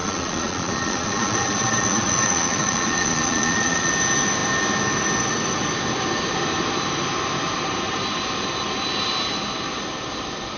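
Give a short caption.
Jet airliner's engines.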